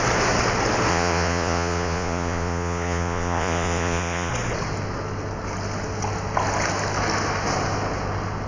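Water splashing and churning at the surface, with a steady low hum underneath. The sound shifts abruptly about four and a half seconds in, and there is a single small click a little later.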